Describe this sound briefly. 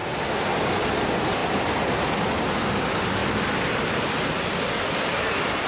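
Loud, steady rushing of fast floodwater churning around a Ford F-150 pickup as it wades out of the flood, water pouring off its wheels.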